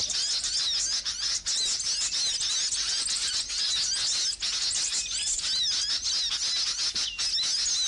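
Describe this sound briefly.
Bird-lure recording of sooty-headed bulbuls (kutilang) calling excitedly: a loud, unbroken, busy chatter of many overlapping high chirps.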